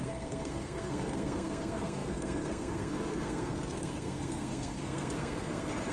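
Propane-fired Warpfive Stirling engine generator running quietly at low propane: a low, steady rumble from the burner and the engine, with a few faint clicks.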